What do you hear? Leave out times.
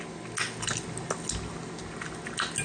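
A person chewing a mouthful of shrimp and noodles with closed lips: faint wet smacking with a few sharp mouth clicks scattered through.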